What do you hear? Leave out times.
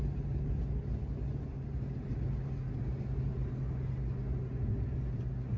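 Car engine and road noise heard from inside the cabin while cruising on a highway.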